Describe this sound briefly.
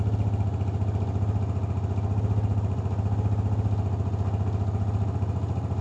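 Air-cooled motorcycle engine idling steadily, its valve tappets freshly adjusted.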